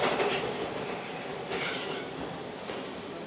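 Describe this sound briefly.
TTC Bombardier T1 subway train heard from inside the car while running: a steady rumble of steel wheels on the rails.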